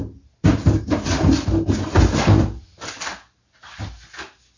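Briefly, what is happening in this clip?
Shoe packaging being handled: rustling and knocks as a rigid cardboard shoe box and paper card are moved, picked up and set down.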